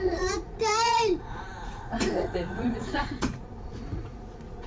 Quartier des Bruyères, Ottignies-Louvain-la-Neuve, Belgique - Escalpade school
Escalpade school is a place intended for children who have intellectual disability, learning disability and physical deficiency. This school do Bobath NDT re-education (Neuro Developpemental Treatment).
This recording is a course. A professor explains where to wear socks and panties. She shows the wrong places : on the hands, on the head, in aim children physically understand the place is wrong.
Ottignies-Louvain-la-Neuve, Belgium